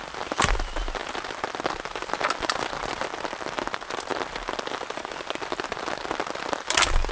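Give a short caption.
Steady rain in the woods with scattered sharp drips.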